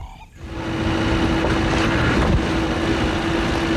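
A four-wheel-drive vehicle driving over rough ground, heard from inside: steady engine and road noise with a constant low hum. It starts about half a second in, replacing quieter outdoor sound.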